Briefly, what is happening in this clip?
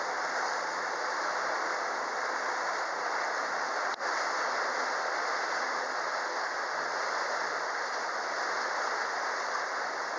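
Steady loud rushing of a tour boat under way, wind and water noise on the microphone, with a faint low engine hum underneath.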